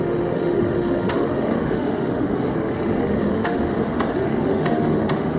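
Steady heavy-machinery din in a large workshop hall. From a little past halfway, sharp metallic clicks come roughly twice a second.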